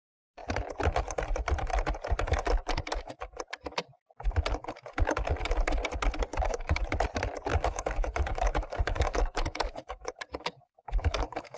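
Fast typing on a computer keyboard: a dense, uneven run of key clicks that starts under half a second in, with two brief pauses, around three and a half seconds in and near the end.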